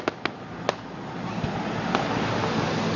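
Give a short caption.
Aerial fireworks.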